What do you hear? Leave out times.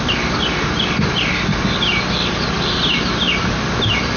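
A bird singing faintly.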